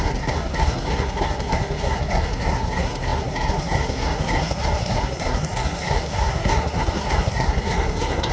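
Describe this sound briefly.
12-cylinder Alco 251B diesel engine of an Alco RS-18u locomotive running steadily with a fine rhythmic pulse, just after firing up on a cold start and still running rough before it settles into its smoother Alco burble.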